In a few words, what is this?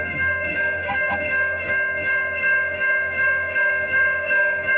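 crossing bell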